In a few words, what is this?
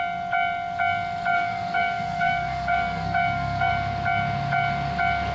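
crossing bell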